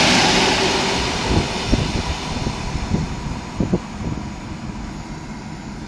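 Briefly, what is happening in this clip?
A regional electric multiple unit train passes on the far track.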